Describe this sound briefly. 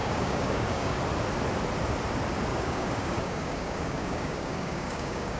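Whitewater rapids of the Chenab River rushing steadily through a rocky gorge.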